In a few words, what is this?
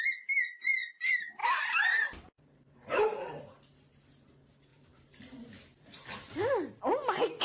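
dog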